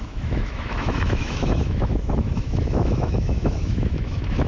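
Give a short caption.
Loud wind buffeting a camera microphone at speed, with the rumble and rattle of a mountain bike rolling down a dirt flow trail, easing off briefly now and then.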